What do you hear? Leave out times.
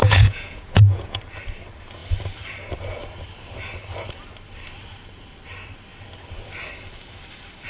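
Sharp knocks and clatters of abseiling gear on or against the helmet-mounted camera.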